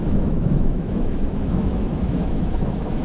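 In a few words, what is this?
thunder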